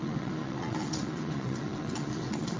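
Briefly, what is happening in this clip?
Steady low hum and hiss of kitchen background noise, with a few faint clicks.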